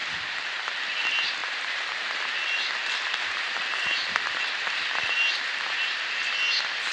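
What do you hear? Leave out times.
Steady outdoor chorus of small chirping animals.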